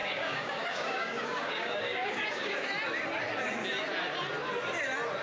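Crowd of many people talking at once: a steady, unbroken babble of overlapping voices.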